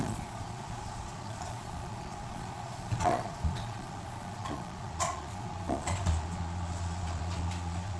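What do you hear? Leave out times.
Handling sounds from setting up a guitar amplifier head and speaker cabinet.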